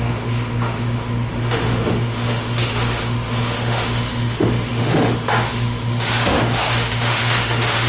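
Kitchen drawers or cupboards being opened and shut out of sight, a few short knocks and clunks in the second half, over a steady low hum.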